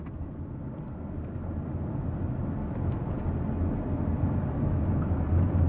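Car interior noise while driving up a steep mountain road: a steady low engine and road rumble that grows gradually louder.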